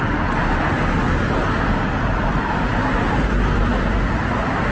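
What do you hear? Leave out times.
Road traffic noise: a car passes.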